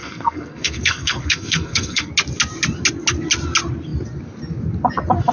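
Young Shamo chickens clucking, a quick run of short clucks near the end. Before it comes a fast, even train of about a dozen sharp clicks, roughly four or five a second.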